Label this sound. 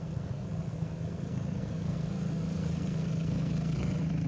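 engine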